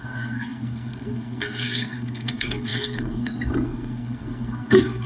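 Glass jar of folded paper slips being handled: soft rustling and small clicks as a hand rummages among the slips, then two sharp clinks of the glass near the end, over a steady low hum.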